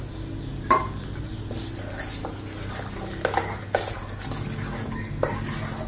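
A metal spoon stirring thick chana dal batter in a stainless-steel bowl, with a few sharp clinks of the spoon against the bowl.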